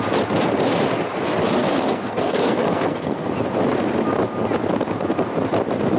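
Boeing 747's four jet engines at takeoff power: a loud, rough, steady roar, with wind buffeting the microphone.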